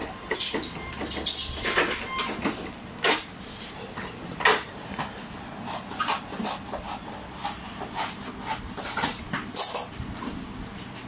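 Handling noise: scattered, irregular clicks, taps and rustles as a steel combination wrench and the phone filming it are held and turned in the hand.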